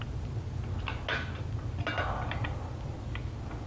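A few light metallic clicks and clacks from a steel folding military trench shovel being handled and its hinged blade moved, the sharpest a little over a second in and a short cluster about two seconds in.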